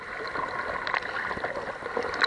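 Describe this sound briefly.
Fast river water splashing and gurgling against a camera floating at the surface through riffles, the river running high after heavy rain. It comes in uneven surges.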